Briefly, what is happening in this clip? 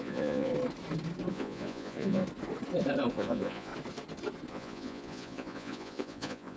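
Plastic mahjong tiles clicking as they are drawn from the wall and set down on a felt table.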